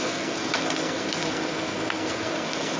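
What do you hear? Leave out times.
Steady outdoor background hiss.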